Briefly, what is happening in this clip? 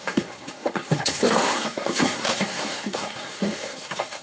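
Grocery bags and packages rustling and knocking as dogs handle them, with many small clicks and taps.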